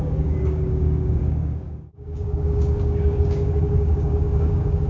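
Passenger boat's engine running with a steady low drone and a steady hum above it. The sound drops out briefly about two seconds in, then resumes unchanged.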